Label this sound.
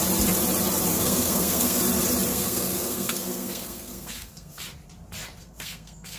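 water tap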